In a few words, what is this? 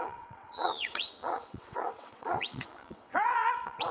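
dog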